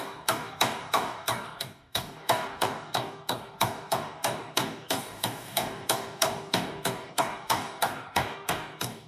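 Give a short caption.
Panel-beating hammer striking a small steel repair patch to shape it by hand.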